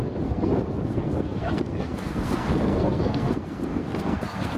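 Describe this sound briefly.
Wind blowing across the microphone: a steady low noise with no breaks.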